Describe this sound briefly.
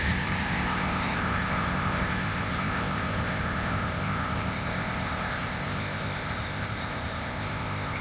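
An engine idling steadily: an even drone that holds one pitch.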